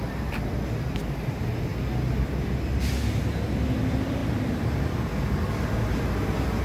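Steady rumble of city street traffic, with a short hiss about two and a half seconds in.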